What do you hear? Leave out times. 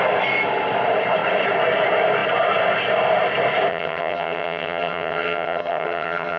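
Stryker SR-955HP CB radio receiving skip on channel 19 through its speaker: a steady wash of static with wavering tones and garbled distant voices.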